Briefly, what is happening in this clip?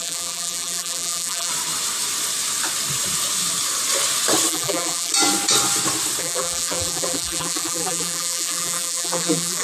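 Chopped onions sizzling in oil in a stainless steel pot as they are sautéed to soften, the sizzle growing louder.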